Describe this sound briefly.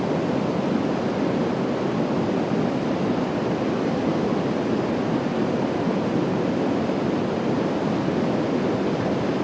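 A tall waterfall and a rocky mountain stream cascading over boulders, rushing steadily in an even, unbroken hiss of falling water.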